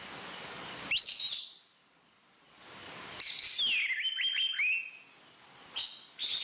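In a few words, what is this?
songbird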